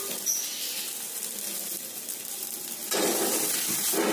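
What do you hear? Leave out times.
Potatoes and spices frying in oil in a small aluminium kadai, sizzling steadily.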